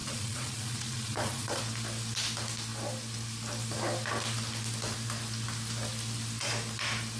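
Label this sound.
frying pan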